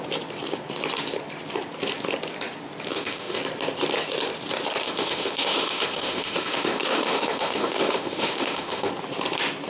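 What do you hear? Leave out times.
A crumpled paper leaflet being unfolded and handled, crinkling.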